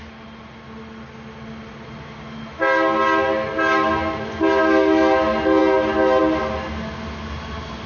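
Diesel freight locomotive's multi-note air horn sounding in a few blasts over about four seconds, starting about three seconds in, over the steady rumble of the passing diesel locomotives.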